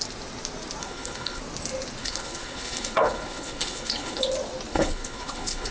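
Batter-coated green chillies deep-frying in hot ghee: a steady sizzle full of fine crackles and pops. Two sharp knocks stand out, about two and a half and four and a half seconds in, the first the loudest.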